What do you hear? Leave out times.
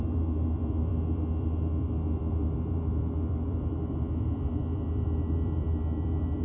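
Jet airliner's engines and airflow heard from inside the cabin during the climb after takeoff.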